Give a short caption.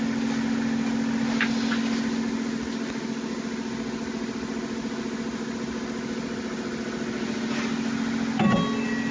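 Electric fan running with a steady low hum.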